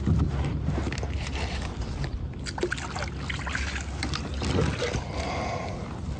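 Water splashing and sloshing around a plastic fishing kayak, with a few light knocks, while a hooked fish is reeled in on a baitcasting reel.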